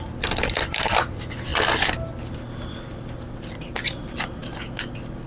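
Deck of oracle cards being shuffled by hand: a quick run of flicking cards about half a second in, then a short swish of cards sliding together, and a few light taps and slides of the cards later on.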